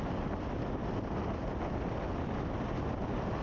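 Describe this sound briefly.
Steady wind rush and road noise from a car driving along a multi-lane road.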